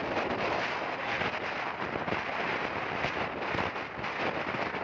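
Heavy wind buffeting on the microphone while riding a motorcycle at highway speed, mixed with the running of motorcycle engines. A steady, crackling rush with no pauses.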